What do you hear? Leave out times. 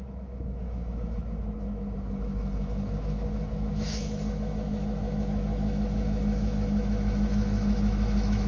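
Norfolk Southern diesel locomotive approaching.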